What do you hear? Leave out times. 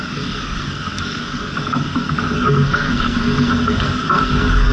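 Outdoor yard ambience: low wind rumble on the microphone under a steady high drone.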